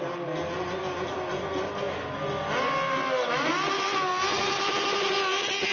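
Stunt motorcycle engine revving: the pitch climbs sharply about two and a half seconds in and again about a second later, then holds at high revs with a hissing rush over it.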